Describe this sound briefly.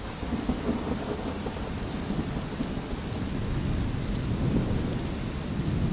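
Steady rain with rolling thunder.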